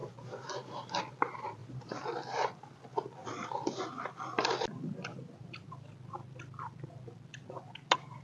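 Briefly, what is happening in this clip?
A hand in a plastic-bag glove tossing peeled, scored fruit in a plastic bowl.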